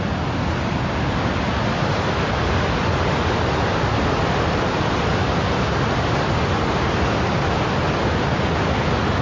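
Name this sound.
waterfall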